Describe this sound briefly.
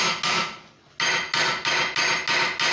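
Hand hammer striking a red-hot bent steel bar on an anvil to square up an upset right-angle corner.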